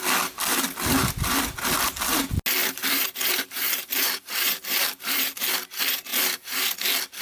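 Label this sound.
bucksaw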